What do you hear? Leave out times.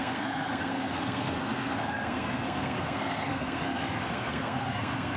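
Double-stack intermodal well cars of a freight train rolling past: a steady rumble of steel wheels on rail, with faint high squeals from the wheels now and then.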